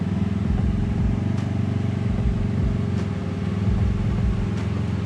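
Side-by-side UTV engine running at low revs as the machine crawls down a rutted dirt trail, a steady hum with an uneven low rumble.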